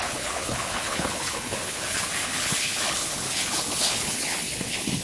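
Footsteps and trekking-pole taps on a dirt mountain trail, a few soft knocks over a steady high hiss.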